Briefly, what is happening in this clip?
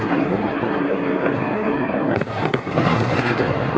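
Aerial firework shells bursting in quick succession.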